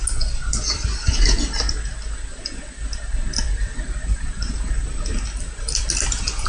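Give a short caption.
Scattered light clicks and rustles of fingers handling small card strap pieces and self-adhesive Velcro dots.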